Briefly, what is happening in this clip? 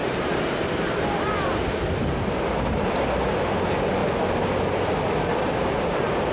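Outdoor summer ambience dominated by a steady high-pitched drone of cicadas. Wind rumbles on the microphone beneath it, and faint voices of people about.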